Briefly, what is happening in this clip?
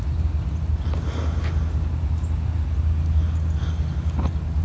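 A man gives one short spoken command, 'Heel', early on. After it there is only a steady low rumble of outdoor background noise with a few faint ticks.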